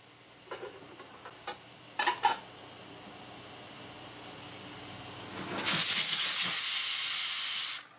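Stovetop aluminium pressure cooker on a gas burner: a soft steam hiss builds with a few light clicks, then steam blasts out of the weight valve in a loud hiss for about two seconds before cutting off suddenly. This is the cooker's 'whistle', the sign that it has come up to pressure.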